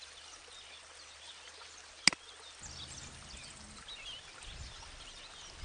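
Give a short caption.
Background nature soundscape of songbirds over a steady rush like flowing water.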